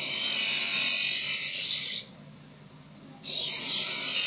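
Electric bench grinder's wheel grinding a steel chaff-cutter blade to sharpen it: a loud rasping hiss for about two seconds, a break of about a second with only the motor hum running, then a second grinding pass of just over a second.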